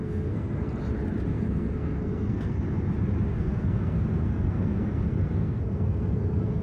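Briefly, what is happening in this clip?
Steady cabin noise of a Boeing 787-9 airliner in cruise: an even, low rush of airflow and engine noise.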